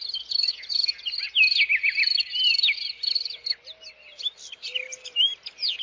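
Birds chirping and calling over a steady, pulsing high insect trill. A quick rising whistle-like sweep comes right at the end.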